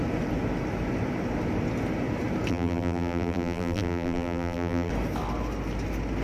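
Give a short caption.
Steady road and engine rumble inside a moving car's cabin.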